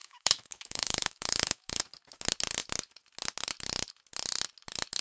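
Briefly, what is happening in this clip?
Hammer blows on a wood chisel and on the board, knocking out the waste wood between saw kerfs to cut a notch in a pressure-treated board.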